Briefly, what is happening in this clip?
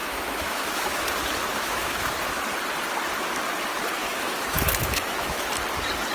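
Steady rush of flowing river water.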